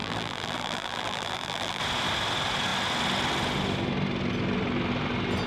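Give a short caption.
CH-53K King Stallion heavy-lift helicopter running: steady rotor and turboshaft engine noise with a high, even turbine whine.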